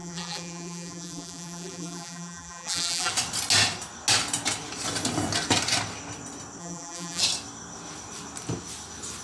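Metal kitchenware clattering: a steel slotted spatula knocking against a steel wok and set aside, a run of sharp clanks about two and a half to three and a half seconds in, the loudest about three and a half seconds in, then lighter knocks and one more clank near the end.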